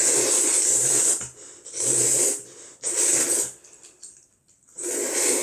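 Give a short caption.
A child loudly slurping long strands of Jjapaghetti noodles into the mouth, in five long pulls with short pauses between.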